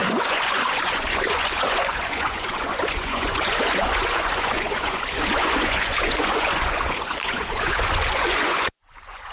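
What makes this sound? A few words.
water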